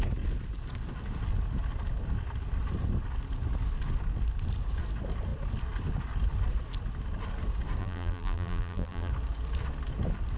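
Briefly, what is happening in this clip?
Wind buffeting the microphone of a camera on a moving bicycle: a steady low rumble, with small knocks and rattles scattered through it as the bike rolls over cracked asphalt.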